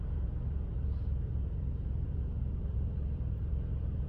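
Steady low rumble of road traffic, with a car driving slowly along the street.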